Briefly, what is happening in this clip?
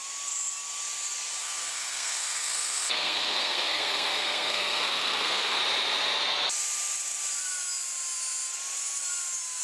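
Angle grinder with a thin cut-off disc cutting through a steel saw blade.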